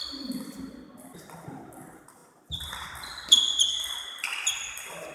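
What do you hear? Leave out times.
Table tennis rally: the plastic ball clicks off the bats and the table, each hit ringing briefly in a large hall.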